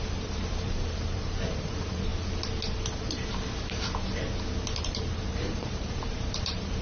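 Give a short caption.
SteelSeries Sensei RAW mouse buttons clicking in short runs of two to four quick, sharp clicks.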